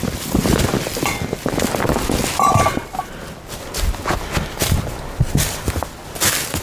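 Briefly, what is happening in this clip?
Footsteps of hikers under heavy backpacks on a rough forest trail: irregular boot crunches and snaps on twigs, roots and leaf litter, with rustling of packs and brush. A few short pitched sounds come through now and then.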